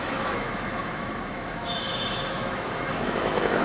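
Steady outdoor street noise of road traffic, swelling near the end as a vehicle draws closer, with a brief faint high tone about halfway through.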